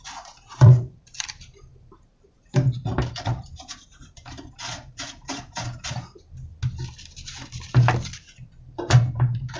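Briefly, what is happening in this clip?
Small clicks and scrapes of a hand tool turning screws and of metal parts being handled as the fuel tank is fastened onto a small petrol generator.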